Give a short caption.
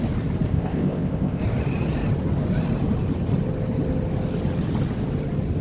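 Steady low rush of waves and water with wind buffeting the microphone, and a faint steady hum.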